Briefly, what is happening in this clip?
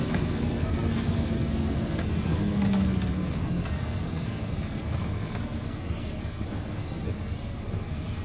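Low, steady rumble of a moving vehicle heard from inside.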